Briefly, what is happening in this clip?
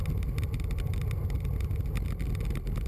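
Wind buffeting the microphone of a handlebar-mounted camera on a moving road bike, a steady low rumble, with scattered small clicks and rattles from the road.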